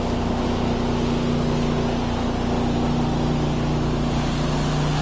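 Pressure washer running steadily with the spray gun open: a constant machine hum under the hiss of water spraying on a house wall.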